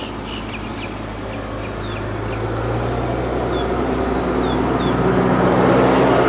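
A steady engine rumble that grows louder from about halfway through, with a few short high-pitched chirps over it.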